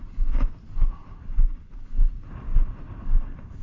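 Footsteps wading through tall dry grass at a steady walking pace, each stride a low thud about every 0.6 s, with the grass swishing and wind buffeting the microphone.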